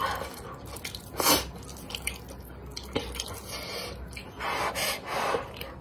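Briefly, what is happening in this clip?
A person slurping and chewing wide noodles in a spicy sauce, with wet mouth sounds and a few louder slurps spread through.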